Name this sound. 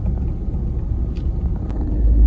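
car interior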